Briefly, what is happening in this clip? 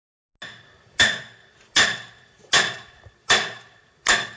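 A hammer striking steadily.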